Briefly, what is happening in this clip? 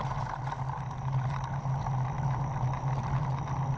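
Mountain bike rolling down a rocky, gravelly singletrack: continuous tyre and drivetrain noise with wind rush, heard from a handlebar-mounted camera, steady throughout.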